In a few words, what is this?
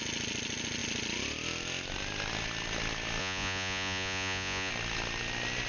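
brush cutter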